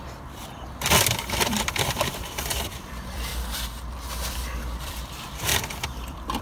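Someone chewing a mouthful of chicken sandwich, with a rustling burst of paper, a napkin being handled, about a second in that lasts under two seconds, and a few small clicks near the end.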